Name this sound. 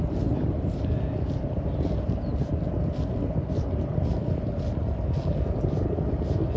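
footsteps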